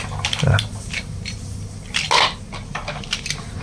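Plastic toy excavator and toy dump trailer being handled on a tile floor: scattered light clicks and knocks of plastic, with one louder knock a little over two seconds in.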